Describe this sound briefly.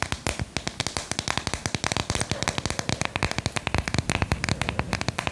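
Fingernails tapping and scratching fast on a hard plastic phone case held right at the microphone: a dense, unbroken run of crisp clicks and scrapes.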